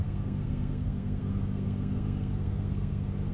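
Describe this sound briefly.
Volvo 8900LE city bus engine running at a steady, unchanging pitch with a low hum, heard from inside the passenger cabin.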